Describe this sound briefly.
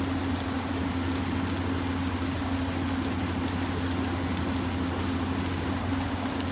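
Mobile flash butt welding machine flashing a rail joint: a steady loud hum from the welding set's power, with a continuous crackle of sparks over it.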